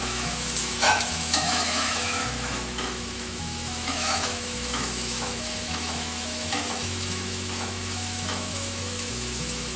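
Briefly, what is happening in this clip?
Chopped onions and tomatoes sizzling as they fry in butter in a non-stick pan.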